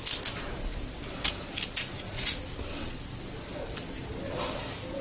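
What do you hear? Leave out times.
Kitchen knife cutting segments off boiled amla (Indian gooseberries) held in the hand: a run of faint, sharp clicks and snips at irregular intervals. The fruit is lightly boiled, so it cuts easily.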